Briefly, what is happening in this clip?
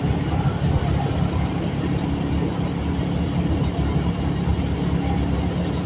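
Steady engine and road rumble heard inside a moving truck's cab at highway speed.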